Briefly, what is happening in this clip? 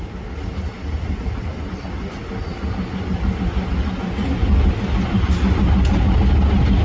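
A State Railway of Thailand diesel railcar train approaches on the next track and runs past close alongside.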